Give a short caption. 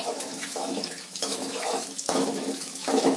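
Eggs sizzling in hot oil in a kadai while a steel spatula scrambles them, scraping and knocking against the pan.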